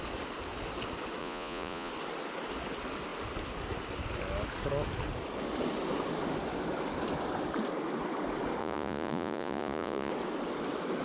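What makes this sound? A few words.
stream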